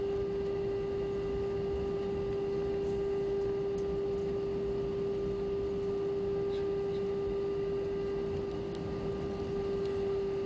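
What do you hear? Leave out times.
Airbus A320 cabin noise over the wing during the landing rollout: a steady low rumble from the engines and airflow, with a constant mid-pitched hum.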